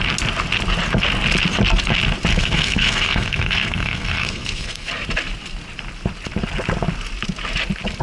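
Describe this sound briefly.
Downhill mountain bike rolling fast over a dry dirt track: tyres crunching and hissing on dirt and gravel, with frequent clattering knocks from the bike over bumps, heard through a helmet-mounted camera.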